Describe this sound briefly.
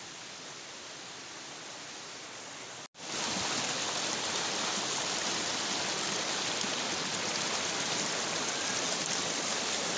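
Shallow rocky river rushing and splashing over boulders in small rapids, a steady loud rush of water.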